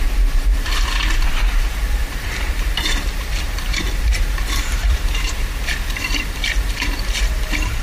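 Small irregular clicks and rattles from an oil-filling pump and its hose held in a transfer case's fill hole while new transfer case fluid is pumped in, coming faster, about two or three a second, in the second half, over a steady low rumble.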